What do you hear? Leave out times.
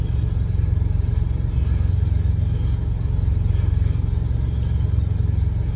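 Steady low rumble of an idling truck engine, heard from inside the cab.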